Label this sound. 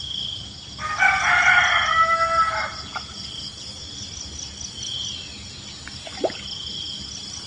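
rooster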